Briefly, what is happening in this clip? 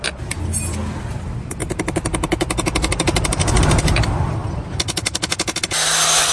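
A cordless drill bores through a knife's steel tang with a fast rattle.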